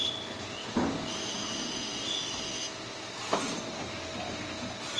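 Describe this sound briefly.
CNC turning lathe running, turning a small pin from bar stock under coolant.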